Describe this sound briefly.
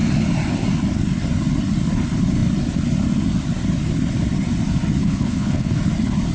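Steady low rumble of background noise with a faint hiss, unchanging throughout.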